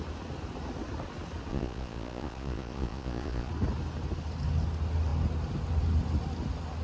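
Fishing trawler's diesel engine running with a steady low drone that grows a little louder about two-thirds of the way in.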